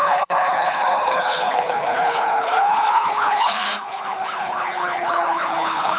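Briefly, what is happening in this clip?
Several fire truck sirens sounding over one another.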